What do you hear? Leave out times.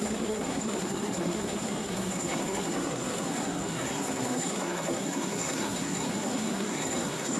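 CH-47 Chinook helicopter hovering just overhead: the steady, fast beating of its rotors with a thin, high turbine whine over it.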